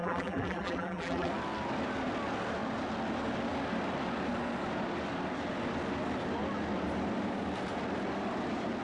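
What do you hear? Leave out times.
Hobby stock cars' V8 engines running hard at steady high revs as they race around a dirt oval, heard from the stands.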